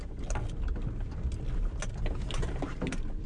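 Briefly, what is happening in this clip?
Suzuki Jimny's 1.3-litre inline-four engine running, heard from inside the cabin, with frequent sharp knocks and rattles as the vehicle jolts along a rutted off-road track.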